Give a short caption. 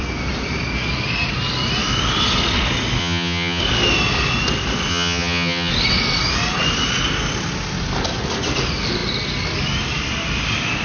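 Tamiya TT-02 electric 1/10-scale RC touring cars running laps, their motors and gears whining in pitch that rises and falls over and over as they speed up and slow down.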